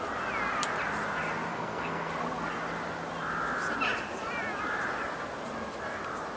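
Hooded crow giving a few short caws, with faint chirping of other small birds and one sharp click about half a second in.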